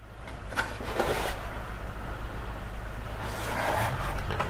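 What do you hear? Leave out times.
Cardboard being handled on a table: light rubbing and scraping of a glued cardboard entry frame.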